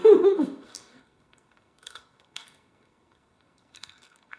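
A short burst of voice right at the start, then faint, scattered clicks and crackles of boiled crawfish shells being peeled and bitten by hand.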